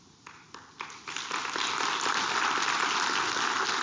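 Audience applauding: the clapping starts about a second in and quickly builds to a steady level.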